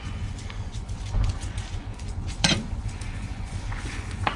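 A few faint, sharp metallic clicks over a low steady hum, one about two and a half seconds in and a few close together near the end: wheel nuts being run onto the wheel studs with a hand wrench.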